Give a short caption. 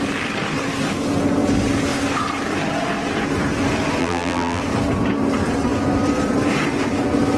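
Hyundai tracked excavator's diesel engine running under steady load while a mulching head on its arm shreds brush and small trees, a constant drone with irregular cracks and clatter of wood being chewed up.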